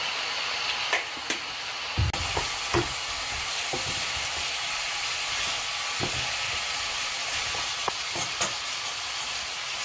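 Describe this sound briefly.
Chicken drumsticks sizzling in a frying pan as their soy-based sauce reduces to a glaze, with a wooden spatula stirring and knocking against the pan now and then.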